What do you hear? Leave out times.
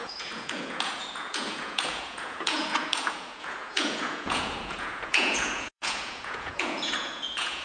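Table tennis rally.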